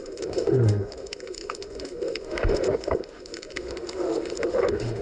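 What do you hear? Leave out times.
Muffled underwater sound picked up by a camera in its waterproof housing as a snorkeler swims over a reef: a steady low water hum with scattered clicks and knocks.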